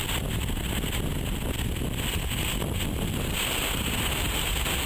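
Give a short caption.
Heavy storm surf breaking and rumbling, mixed with strong wind buffeting the microphone in a loud, steady roar.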